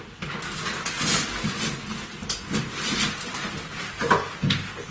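Czechoslovakian wolfdog puppies moving about and playing: scattered scuffling, rustling and small knocks, with a louder sharp knock just before the end.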